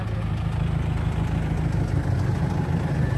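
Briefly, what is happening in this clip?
Car engine running, a steady low rumble.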